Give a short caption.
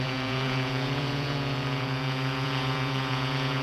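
Quadcopter drone's motors and propellers buzzing loudly, heard from its own onboard camera, as the drone descends.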